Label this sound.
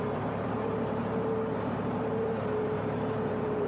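tractor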